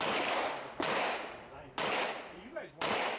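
Four pistol shots about a second apart, each trailing off in a long echo.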